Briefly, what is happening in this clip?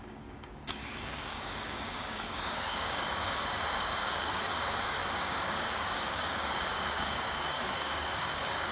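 Small 3.7 V electric motors whining and plastic rotor blades whirring on a homemade remote-control helicopter run up on the bench.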